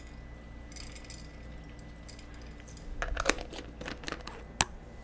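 Black peppercorn grinder being twisted, a faint crunching of peppercorns being ground, followed about three seconds in by a cluster of light clicks and ticks as the grinder bottle is handled, with one sharp click near the end.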